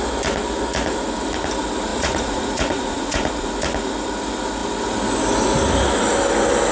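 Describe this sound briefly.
TIG welder tack welding.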